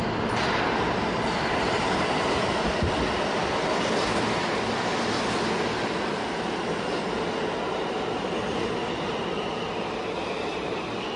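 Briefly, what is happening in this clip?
New York City subway train running on steel rails.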